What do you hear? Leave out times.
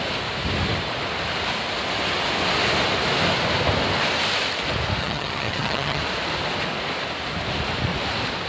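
Sea waves surging and breaking among shoreline rocks.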